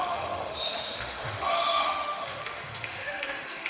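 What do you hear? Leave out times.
Indoor volleyball rallies in a large gym: players shouting calls and cheers, with short smacks of hands on the ball throughout. The shouting peaks as each point ends.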